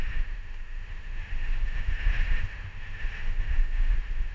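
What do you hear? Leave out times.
Wind buffeting a helmet-mounted camera's microphone and tyres rolling over a dirt trail as a mountain bike descends, with a steady high buzz that swells and fades.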